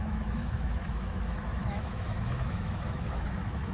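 A motor vehicle engine idling: a steady low rumble with no change in pitch.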